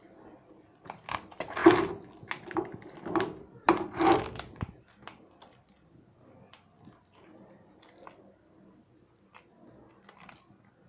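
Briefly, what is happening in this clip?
A steel spoon mixing marinated chicken pieces in a metal bowl.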